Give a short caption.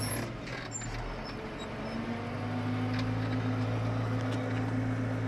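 John Deere 6320 tractor's diesel engine running, heard inside the cab.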